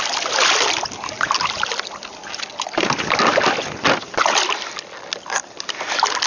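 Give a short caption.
Water splashing and sloshing beside a kayak as a hooked barracouta thrashes at the surface.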